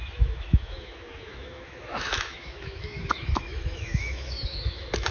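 Outdoor ambience of wind buffeting the microphone in low uneven gusts, with faint bird chirps and a few light sharp clicks, two in the middle and two more about five seconds in.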